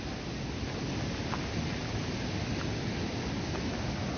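Steady rushing noise of a fast-flowing creek, with a few faint ticks.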